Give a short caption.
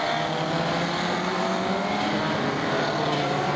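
Engines of several modified hatchback race cars lapping a circuit, overlapping notes rising as they rev up through the gears and falling back off the throttle.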